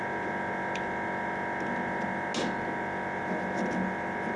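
Steady machine hum with several fixed tones. About two and a half seconds in there is one sharp metallic click as an A/C hose end fitting is pushed into the metal test fixture, and a fainter tick comes earlier.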